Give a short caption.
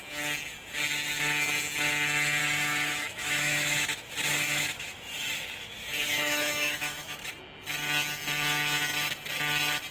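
Handheld laser rust-cleaning head firing on rusty steel tube.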